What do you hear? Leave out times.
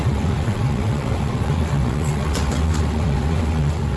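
Steady low drone of commercial kitchen equipment.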